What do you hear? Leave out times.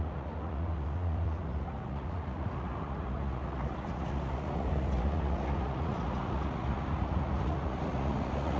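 City street traffic: a steady low engine rumble from vehicles at an intersection.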